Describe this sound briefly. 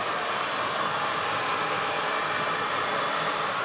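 Handheld hair dryer running steadily, blow-drying a man's hair.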